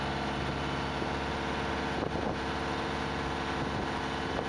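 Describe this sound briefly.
A motorboat's engine running steadily as the boat moves off across the water, with water and wind noise under it.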